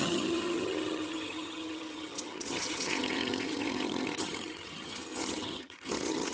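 A long, drawn-out fart noise blown through pursed lips, buzzing at a fairly steady pitch for about six seconds, then trailing off in a few shorter sputters.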